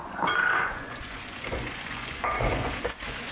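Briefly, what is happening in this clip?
Chopped onions sizzling in hot coconut oil in a wide metal pan.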